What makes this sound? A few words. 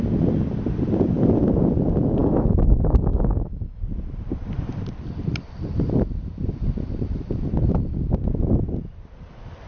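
wind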